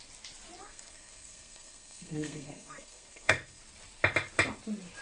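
Metal slotted spatula scraping and clicking against a frying pan while a potato omelette is slid out onto a plate, with a faint sizzle from the hot pan. The clicks come in a cluster in the second half.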